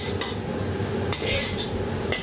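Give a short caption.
Fish frying in hot oil in a wok, sizzling steadily.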